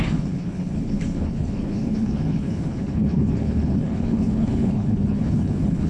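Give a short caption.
Inside the cabin of a MAN 18.310 city bus: its compressed-natural-gas engine drones with the Voith automatic gearbox, the pitch rising and falling as the bus speeds up and slows, mixed with road rumble.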